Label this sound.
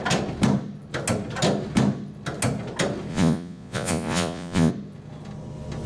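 chiropractic adjustment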